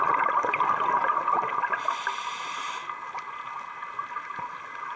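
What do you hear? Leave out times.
Scuba diver breathing through a regulator underwater: short hissing inhalations and long bubbling exhalations, repeated several times.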